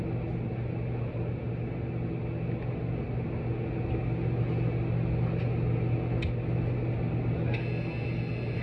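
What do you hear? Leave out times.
Steady, loud hum of running kitchen machinery.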